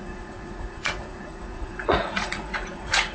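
Three clicks from the plastic parts of an M945 airsoft pistol being handled while its spring and slide are refitted: a sharp one a little before halfway, then two softer ones about a second apart.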